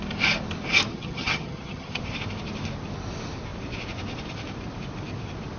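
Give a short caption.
Bearing lock nut on a TCM FG25N2S forklift's front axle spindle being turned by hand.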